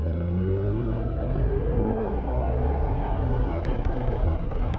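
Yamaha YZF-R1's 998 cc crossplane inline-four engine accelerating under load, its exhaust note rising steadily in pitch, then dropping slightly as it shifts up a gear about four seconds in and beginning to climb again.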